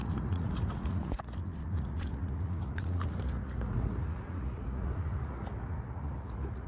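Irregular clicks and taps from handling a freshly caught bluefish and its hook, with one sharp knock about one and a half seconds in, over a steady low hum.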